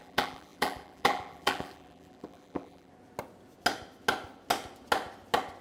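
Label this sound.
knife chopping wood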